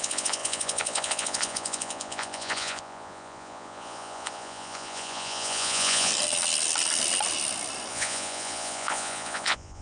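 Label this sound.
bicycle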